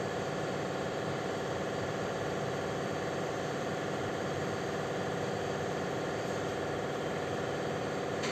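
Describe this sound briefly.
Steady mechanical hum, as of a running machine or engine.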